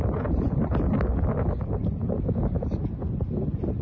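Wind buffeting the microphone: a loud, low rumble with scattered clicks through it.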